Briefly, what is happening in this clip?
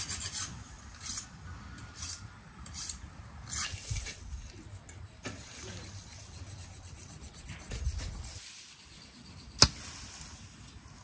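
Wooden hay rake dragged through freshly cut grass: repeated rasping swishes and scrapes.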